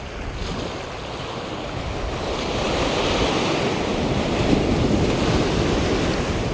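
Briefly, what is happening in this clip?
Small ocean waves washing up the sand at the shoreline, with wind buffeting the microphone.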